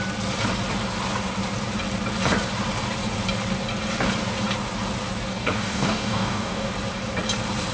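Wooden spatulas tossing chicken feet in a ceramic bowl: soft stirring with a few sharp knocks of wood on the bowl's rim, over a steady low hum.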